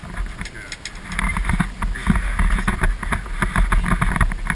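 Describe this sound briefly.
Ride noise inside a moving gondola cabin: a steady low rumble with many short clicks, rattles and knocks.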